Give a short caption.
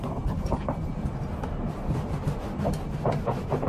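Clothing and a hanger being handled: fabric rubbing and rustling with many short, irregular clicks and knocks, over a faint steady low hum.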